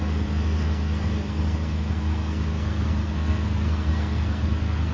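Steady low rumble under an even hiss: outdoor background noise with no distinct event.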